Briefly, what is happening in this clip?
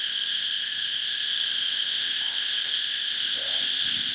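Steady, high-pitched drone of an insect chorus, unchanging throughout, with a few faint soft sounds now and then.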